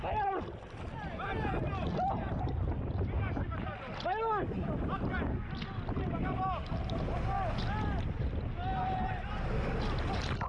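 Children and people in the water screaming and wailing in repeated rising-and-falling cries during a sea rescue, over heavy wind on the microphone and the rush of rough sea around the boat.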